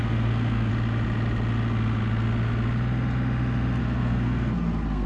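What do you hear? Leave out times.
Compact loader tractor's engine running steadily under the operator's seat.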